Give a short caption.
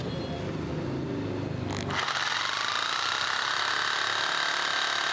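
Ossel P431 corded jigsaw cutting through a 1.5-inch-thick board of medium-hard wood.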